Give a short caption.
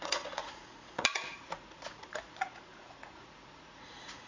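Plastic parts of a food mill attachment on a stand mixer squeaking, knocking and clicking as the attachment is twisted apart and its strainer screen is pulled off.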